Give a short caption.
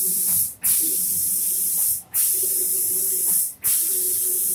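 Automatic cabinet-door painting machine's spray gun hissing as it sprays the finish coat. It starts with a few longer sprays and pauses.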